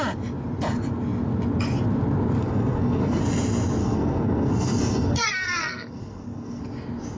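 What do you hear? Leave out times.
Steady road and engine noise inside a moving car.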